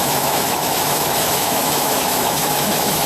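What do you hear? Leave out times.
Heavy rain falling: a steady, dense rush of water.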